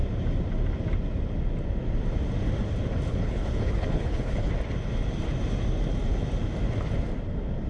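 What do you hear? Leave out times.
Steady wind rushing over the microphone of a camera mounted on a hang glider in flight, with faint steady tones above it.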